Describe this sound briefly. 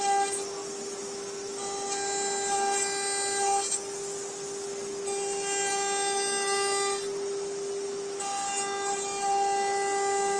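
CNC router spindle whining at a steady high pitch while the bit mills a sheet.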